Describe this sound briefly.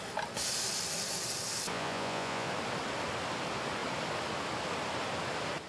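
A cleaver chopping carrot and green bell pepper on a wooden cutting board.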